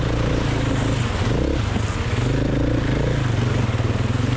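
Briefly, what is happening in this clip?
Dirt bike engine running under way at a fairly steady pitch, with small rises and dips.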